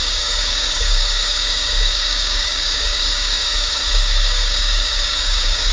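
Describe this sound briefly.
Hypertherm HPR260XD plasma cutting torch cutting steel plate.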